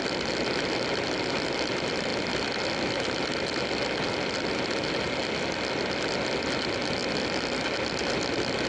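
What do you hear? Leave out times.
Buell 1125R motorcycle's liquid-cooled V-twin engine running at road speed, mixed with a steady rush of wind and road noise.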